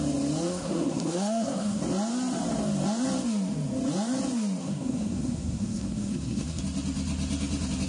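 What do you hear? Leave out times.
Turbocharged Honda CB750 SOHC inline-four drag bike engine running at a steady idle.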